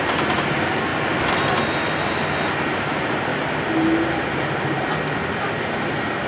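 Steady engine and road noise heard from aboard a moving vehicle in street traffic, with a brief tone about four seconds in.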